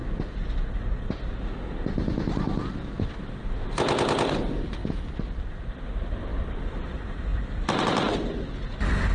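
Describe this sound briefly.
Automatic fire from Humvee turret-mounted machine guns during live-fire training.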